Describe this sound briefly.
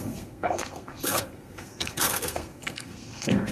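Close-miked eating of Indian sweets: biting and chewing with many short mouth clicks, and a few louder moments.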